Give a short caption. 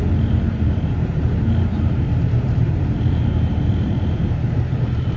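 Cabin noise inside a moving Greyhound coach: a steady low engine and road rumble, with a faint higher whine that comes and goes.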